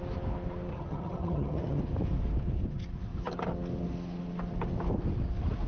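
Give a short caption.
Wind buffeting the microphone.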